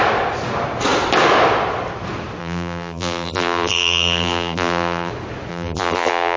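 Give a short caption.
A squash rally.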